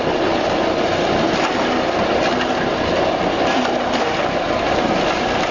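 AGR-CH250 multi-purpose chopper running steadily under load as vegetables are fed into its hopper, its rotating blades cutting them with a few faint knocks over the constant machine noise.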